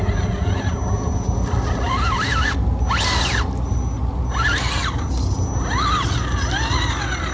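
Axial RC scale crawler's electric motor and gear drivetrain whining in several short spurts, the pitch rising and falling as the throttle is worked while the truck climbs out of a dip, over a steady low rumble.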